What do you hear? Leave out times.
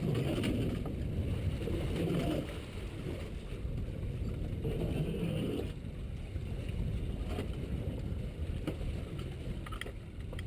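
Wind rumbling on the microphone and sea water sloshing against a small boat's hull.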